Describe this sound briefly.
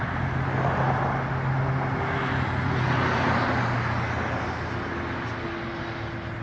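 A road vehicle passing.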